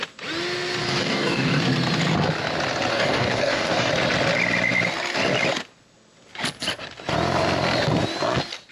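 Cordless drill boring pilot holes through the trailer's metal rear door: one long run of about five seconds, a short pause with a couple of clicks, then a second run of about a second.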